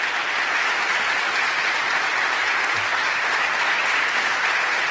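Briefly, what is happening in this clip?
Audience applauding steadily.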